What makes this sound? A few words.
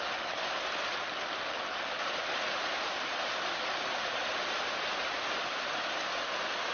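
fish splashing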